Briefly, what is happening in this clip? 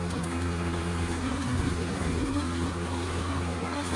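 Ryobi 40-volt 20-inch brushless battery push mower running while cutting grass: a steady electric motor and blade hum with a few even tones over a rushing noise.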